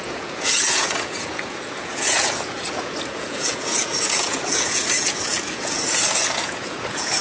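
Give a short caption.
WPL C24 1/16-scale RC crawler pickup driving: its small electric motor and gearbox whir in short, uneven bursts of throttle.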